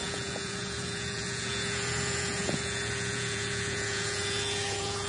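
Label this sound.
rotary tool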